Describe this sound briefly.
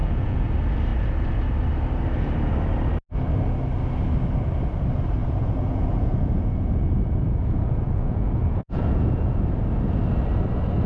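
Steady wind and road noise of a vehicle travelling along a road at speed, with the engine running underneath.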